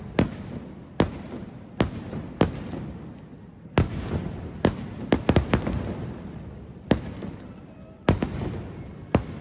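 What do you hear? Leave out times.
Aerial fireworks shells bursting in a display.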